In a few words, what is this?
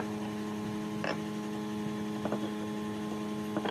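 marking gauge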